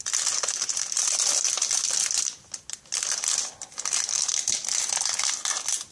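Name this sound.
card pack wrapper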